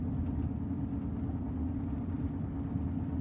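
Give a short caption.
Steady low road and engine noise heard inside a moving car's cabin.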